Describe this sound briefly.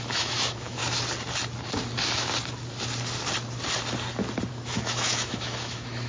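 Pink slime being squeezed and crushed between gloved hands: irregular crackling, squishing pops.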